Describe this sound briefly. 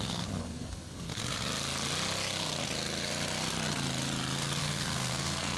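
Lifted 4x4 truck's engine revving hard as it churns through deep mud, its pitch rising and falling, with the spinning tires throwing mud.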